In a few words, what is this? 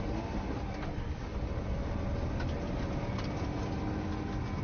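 car engine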